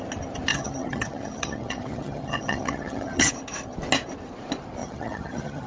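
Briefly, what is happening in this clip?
Stick welder striking short arcs to tack steel tubes together: a run of brief, irregular crackling bursts.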